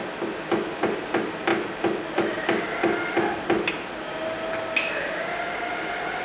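About a dozen light hammer taps, about three a second, on steel stock clamped in a lathe chuck: the work is being knocked true against a dial indicator to take out runout. About a second after the taps stop comes one sharp click, then a steady whine that rises slightly in pitch.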